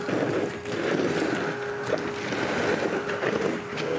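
Milwaukee M18 FUEL 3-in-1 backpack vacuum (0885-20) running, its floor nozzle pushed across a rubber mat and sucking up stone dust and small debris: a steady rush of air with a faint motor whine.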